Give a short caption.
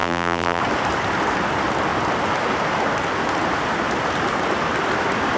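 Stream water flowing and rushing steadily, an even, unbroken wash of sound.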